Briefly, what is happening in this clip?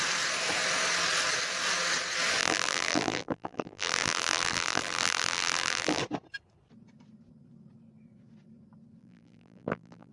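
Corded Craftsman power tool cutting through steel angle iron in two long passes.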